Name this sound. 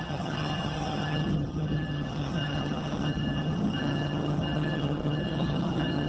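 train horn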